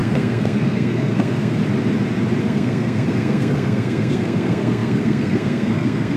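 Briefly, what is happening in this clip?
Steady cabin noise of a passenger plane in flight, engine and airflow heard from inside the cabin, with a faint steady hum at times.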